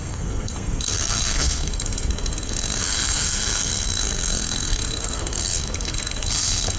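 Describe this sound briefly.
Spinning reel ratcheting in repeated bursts of fast clicking.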